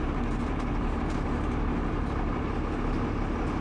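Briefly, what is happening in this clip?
Dennis Dart SLF single-deck bus's diesel engine heard from inside the saloon, running steadily with a few sharp clicks.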